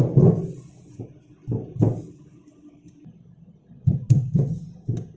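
Dull knocks and thuds as a plastic colander of drained boiled noodles is handled and stirred with a spoon in a sink, in three groups: two shortly after the start, two about one and a half seconds in, and four near the end.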